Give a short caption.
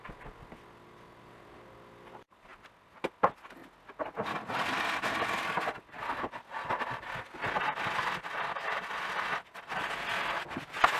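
Hand scraping and rubbing on a stone countertop, in several long stretches broken by short pauses, with a few sharp knocks.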